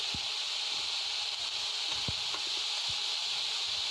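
Raw rice frying in hot oil in a kadhai, a steady sizzle as the grains are toasted before water is added, with a few soft scrapes and taps of a perforated spoon stirring it.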